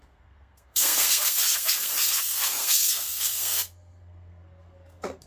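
A blast of compressed air hissing for about three seconds as sawdust is blown off a freshly chainsaw-carved cedar carving. It starts and cuts off suddenly. A steady low hum follows, with a single knock near the end.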